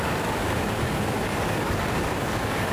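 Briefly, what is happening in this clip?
Wind and road noise rushing past a motorcycle-mounted action camera at riding speed, with the engine's low drone underneath.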